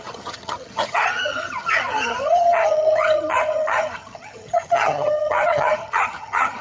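Hunting dogs barking in quick succession, with two long, steady howls in the middle.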